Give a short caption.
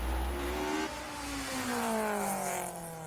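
Opel Astra estate car pulling away and driving past. Its engine note rises in pitch as it accelerates.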